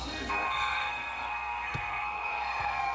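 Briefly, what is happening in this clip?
Basketball game on a hardwood gym court: a ball bouncing and dribbling, sneakers squeaking and players calling out, all echoing in the large hall.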